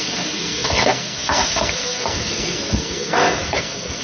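Spatula stirring potato chunks in a metal kadai over sizzling oil: a series of scrapes and knocks against the pan, the loudest about three and a half seconds in, over a steady frying sizzle.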